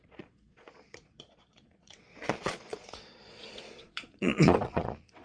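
Cardboard collector's figure box being handled and opened: light scattered clicks and taps, then crinkling and tearing as the flap and its seal are worked open, loudest about three-quarters through.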